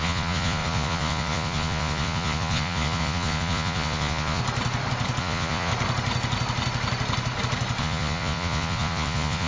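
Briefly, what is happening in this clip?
1978 Harley-Davidson Shovelhead V-twin idling steadily through its home-built exhaust.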